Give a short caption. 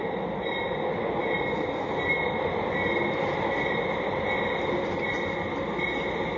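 A train running along its track.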